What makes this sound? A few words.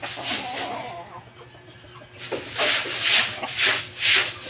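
broom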